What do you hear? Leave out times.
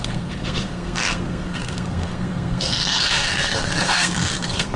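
Scissors snipping through a plastic adhesive silk-screen stencil sheet: scattered sharp snips.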